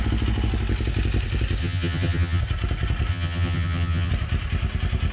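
Kawasaki Z400's parallel-twin engine idling steadily, with an even, quick run of exhaust pulses.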